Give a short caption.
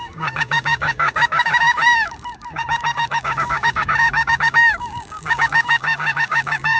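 Snow goose calling: a dense stream of rapid, high honking notes in bursts with short pauses between them.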